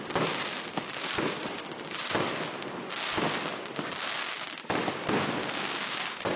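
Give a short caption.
Professional fireworks display: a rapid run of aerial shells and comets being fired and bursting.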